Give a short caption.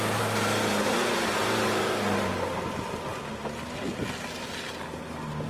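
Nissan Navara pickup's engine revving hard under load as it climbs a muddy slope.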